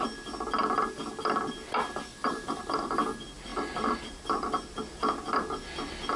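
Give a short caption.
A cast-metal potter's banding wheel pushed round by hand in short repeated turns, its bearing rattling and clicking with each push.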